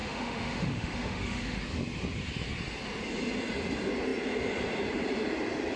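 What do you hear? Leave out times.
A train of wagons loaded with long steel rails rolling past at close range: a continuous rumble and clatter of wheels on the track.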